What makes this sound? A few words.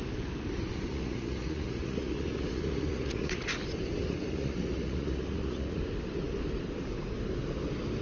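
waterfall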